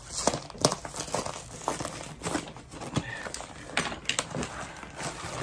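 Plastic mailing package being handled and opened, crinkling and rustling with many irregular sharp crackles.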